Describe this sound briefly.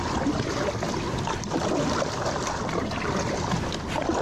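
Wind buffeting the microphone over the sea, with water splashing and lapping as a kayak is paddled with a double-bladed paddle.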